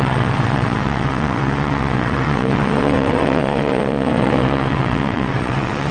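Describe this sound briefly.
Street traffic noise.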